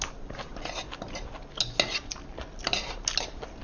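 Spoon and chopsticks stirring in a bowl of noodle soup, clinking against the bowl in a string of light, irregular clicks, the sharpest just before the end.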